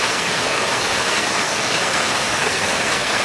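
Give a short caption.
Volcanic hot spring water bubbling and flowing, a steady rushing wash of water as gas bubbles up through the shallow iron-stained pool.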